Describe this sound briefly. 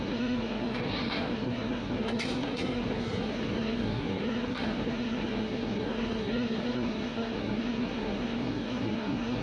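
Bottle filling machine and conveyor running with a steady hum, broken by occasional sharp clicks and knocks as empty plastic bottles are handled on the line. The loudest two knocks come about half way through.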